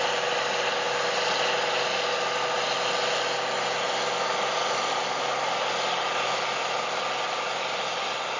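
International 1460 Axial-Flow combine's diesel engine and threshing machinery running under load while harvesting soybeans: a steady drone with a steady whine above it, fading near the end as the combine moves away.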